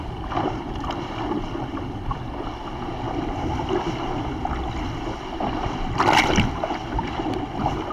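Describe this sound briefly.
Water rushing and spraying along the hull of a Bavaria 41 sailing yacht under way.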